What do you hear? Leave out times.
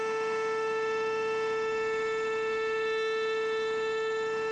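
Siren sounding one loud, steady, unbroken tone that neither rises nor falls.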